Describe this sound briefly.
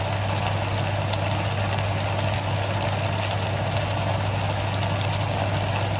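Violet blewit mushrooms bubbling and sizzling in their own juice in a frying pan, with fine pops throughout, as the liquid cooks off before they brown. A steady low hum sits underneath.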